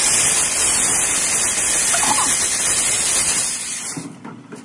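Water jet from a hand-held spray nozzle hitting a screen-printing frame, a steady hiss, washing out the exposed photo emulsion to develop the stencil. The spray stops about four seconds in.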